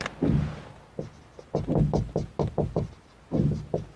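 Marker pen writing on a whiteboard: a run of faint, short taps and strokes.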